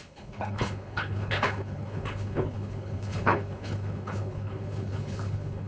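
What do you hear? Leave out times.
Knocks and clatter of kitchen things being fetched and handled, a paint palette and a colour bottle among them.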